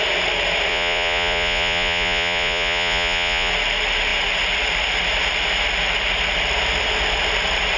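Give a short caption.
Steady in-flight noise of a Sonex light airplane: loud rushing airflow with the drone of its Volkswagen-based engine underneath, unchanging throughout.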